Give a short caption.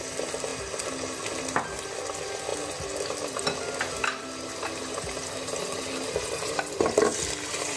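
Raw chicken pieces sizzling in hot cooking oil in a pot.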